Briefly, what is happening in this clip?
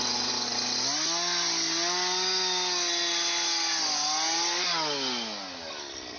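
Two-stroke chainsaw cutting into a wooden log at high revs, its engine pitch sagging and recovering as the bar bites.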